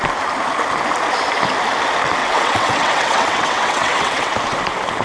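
Mountain creek running over rocks: a steady rush of water that grows a little louder in the middle.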